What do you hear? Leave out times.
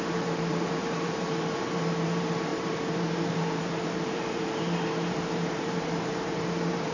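Keihan electric train at the station platform, giving off a steady humming drone with two constant low tones from its onboard equipment.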